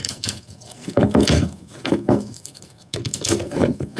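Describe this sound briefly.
Plastic saw handle and its screws being handled and fitted onto the steel hand saw blade on a wooden bench: rustling and scraping with scattered clicks and knocks.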